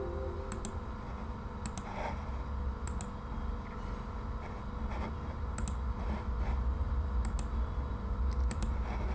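Computer mouse clicks, a dozen or so, irregular and sparse, over a low steady hum. At the very start the tail of a Windows alert chime fades out.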